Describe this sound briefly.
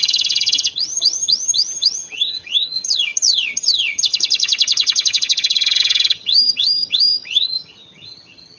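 Domestic canary singing: fast repeated runs of falling whistled notes and quick trills.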